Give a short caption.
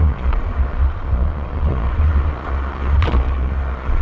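Whitewater river rushing.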